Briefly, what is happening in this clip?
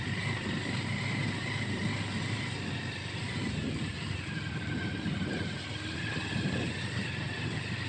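Motorcycle engine running as it rides slowly over a rough, rutted dirt road, with a steady rumble and road noise and a faint high whine.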